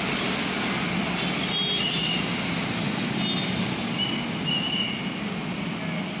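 Steady road traffic noise with a running engine hum, and a few brief high-pitched tones over it.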